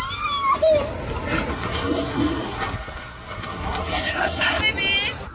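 People talking on an open dock, with high-pitched voices heard at the start and again near the end, over a steady low rumble.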